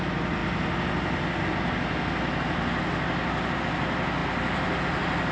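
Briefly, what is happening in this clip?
Steady drone of a diesel engine idling, unchanging in pitch.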